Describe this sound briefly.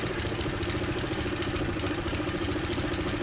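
Craftsman riding lawn mower's engine starting and running steadily.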